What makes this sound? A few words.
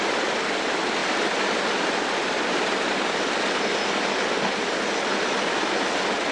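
aircraft engine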